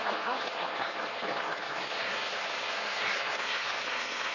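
Audience applauding steadily, with some laughter mixed in.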